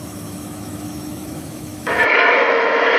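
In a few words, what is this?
logging truck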